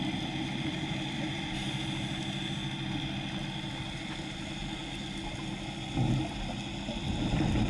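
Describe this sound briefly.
Scuba diver breathing through a regulator underwater.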